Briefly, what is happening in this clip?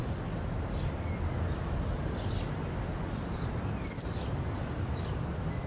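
Crickets trilling on one steady high note over a low night-time rumble.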